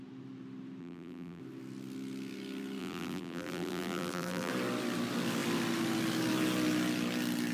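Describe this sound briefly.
Engines of 570-class UTVs racing, with revs rising and falling.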